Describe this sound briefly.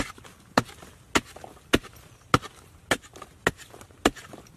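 Hand digging tools repeatedly striking and chopping into a hard-packed earth bank.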